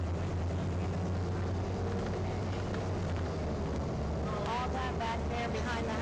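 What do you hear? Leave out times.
City bus engine and road noise from inside the moving bus, a loud, steady low drone.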